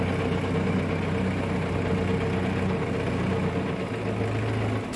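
Tractor diesel engine running steadily, heard from the driver's seat, with a brief knock near the end.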